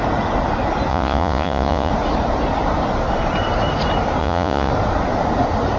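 Steady outdoor rushing noise with no rhythm or pitch, strongest in the low range, with a faint short high chirp about three and a half seconds in.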